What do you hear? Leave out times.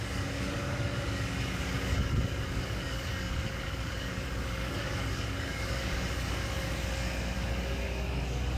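Diesel engine of heavy earthmoving machinery running steadily under load, swelling and easing in two long cycles. A few sharp knocks.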